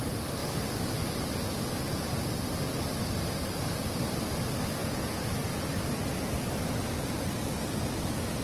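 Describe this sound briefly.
Fast river water rushing over rocks, a steady, unbroken rush.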